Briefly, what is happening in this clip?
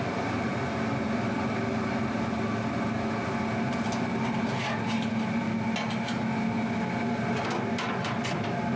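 Steady mechanical hum of commercial kitchen ventilation and equipment, holding several fixed tones.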